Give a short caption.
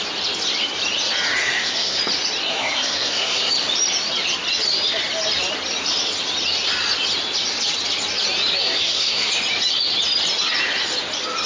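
Many small birds chirping and twittering at once, a dense, continuous chorus of short high calls with a few brief whistled notes, and occasional faint clicks.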